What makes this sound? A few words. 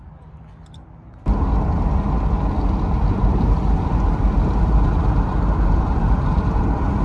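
car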